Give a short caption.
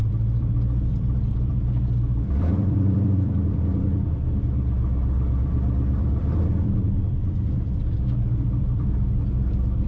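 El Camino's carbureted engine running while driving.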